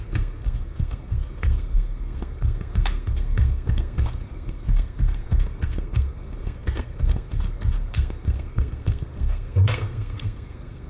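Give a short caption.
A deck of tarot cards shuffled by hand.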